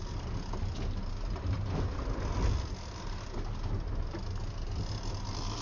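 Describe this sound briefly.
Outboard motors of a sport-fishing boat running at sea, a steady low rumble with the wash of water and wind noise over it.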